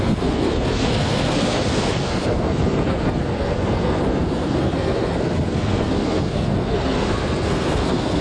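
Rough storm sea breaking and churning, with gale-force wind buffeting the microphone: a loud, steady rush with no let-up.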